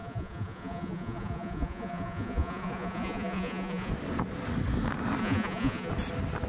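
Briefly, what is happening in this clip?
Passenger coaches rolling slowly past close by: a steady rumble of wheels and bogies on the rails.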